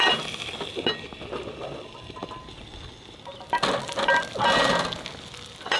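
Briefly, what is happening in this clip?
Meat and onions sizzling in a cast-iron pan over a charcoal grill, with clinks and knocks of the iron pans on the grill grate.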